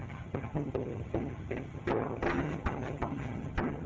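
Footsteps on a hard floor, a string of sharp knocks about three a second, over the steady low hum of an old film soundtrack.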